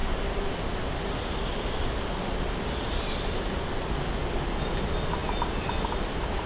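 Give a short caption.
A forest stream running steadily.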